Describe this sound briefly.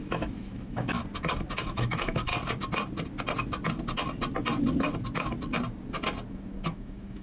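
Small clicks, taps and rubbing from hands working metal pipe fittings: thread-seal tape wound onto threaded fittings and a fitting tightened with an adjustable wrench.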